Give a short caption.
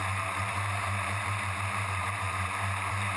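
Quadcopter's electric motors and propellers droning steadily in flight, heard close from the onboard camera.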